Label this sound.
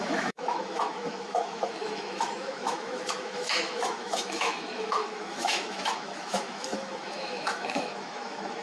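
clicking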